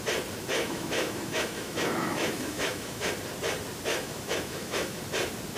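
Breath of fire, the Kundalini yoga rapid belly breath: faint, quick, even breaths pumped out at about two to three a second.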